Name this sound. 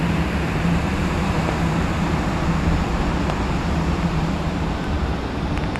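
exhaust fan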